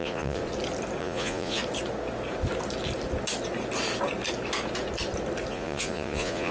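Close mouth sounds of a man eating spaghetti in meat sauce: wet slurping of noodle strands and chewing, with irregular small smacking clicks.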